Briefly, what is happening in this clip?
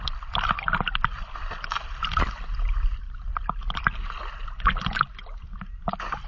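Water sloshing and gurgling against a camera held at the waterline, with irregular splashes and bubbly ticks as a swimmer moves through the water.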